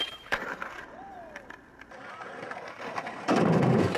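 Skateboard tricks on concrete: two sharp cracks of the board close together near the start, then the wheels rolling. Near the end comes a louder rough scrape lasting about half a second, the board grinding along the edge of wooden pallets.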